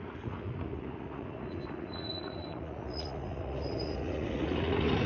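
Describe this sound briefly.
City street traffic with a large motor vehicle passing close.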